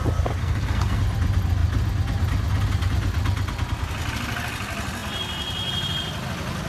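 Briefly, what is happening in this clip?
Auto-rickshaw engine running with a low drone.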